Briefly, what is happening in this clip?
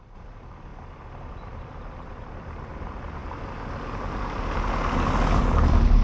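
A road vehicle passing by.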